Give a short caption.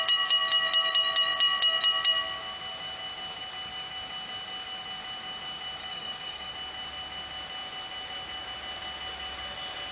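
Dutch AHOB level-crossing bells ringing in rapid, even strokes.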